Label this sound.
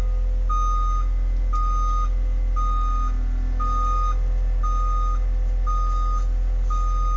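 reversing alarm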